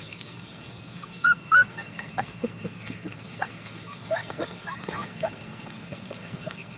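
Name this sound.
puppy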